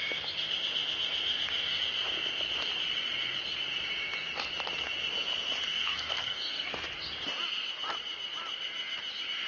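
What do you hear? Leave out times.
Steady high-pitched insect chorus droning without a break, with a few short chirps over it.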